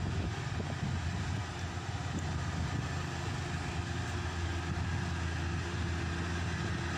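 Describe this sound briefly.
Passing truck traffic: large diesel truck engines running under load.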